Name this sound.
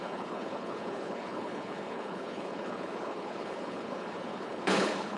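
cornhole bag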